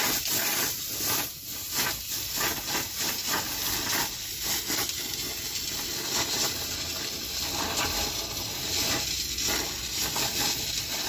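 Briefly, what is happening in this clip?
Aerosol can of expanding foam being dispensed through its straw nozzle.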